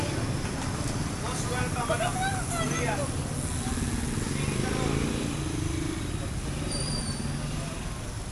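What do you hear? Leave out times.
Street traffic close by.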